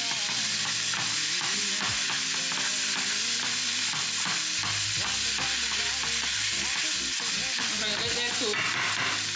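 Impossible Beef plant-based ground meat sizzling steadily in a frying pan while a wooden spoon stirs and scrapes it around the pan.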